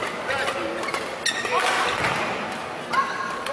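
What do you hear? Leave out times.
Reverberant indoor sports-hall sound of a badminton match: short raised voices and calls, with a few sharp knocks of shuttle or racket.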